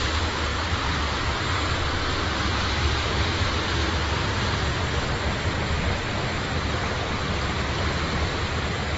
泰和橫堤路閘, Taimali Township, Taitung County - Agricultural irrigation channel
Agricultural irrigation channel, Water sound
Binaural recordings, Sony PCM D100+ Soundman OKM II